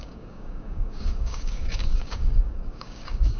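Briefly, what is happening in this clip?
Stiff paper panels of a handmade fold-out card rustling, sliding and clicking as they are flipped over and over by hand, with soft low thuds as the card is handled.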